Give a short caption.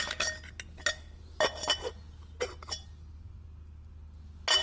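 Metal split-rim wheel halves clinking and knocking against each other as they are handled and fitted together: a quick run of sharp clinks.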